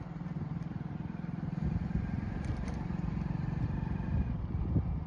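Motorcycle engine running steadily at low speed, heard from the rider's seat.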